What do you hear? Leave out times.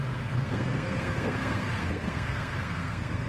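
Engines of several KTM motorcycles running together while stationary.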